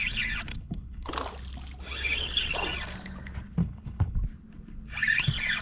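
Water sloshing and splashing against a small aluminum boat, in several irregular swishes with a few light knocks, over a faint steady low hum.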